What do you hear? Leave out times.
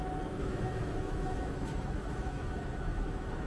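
Gondola lift machinery running, heard from inside the cabin.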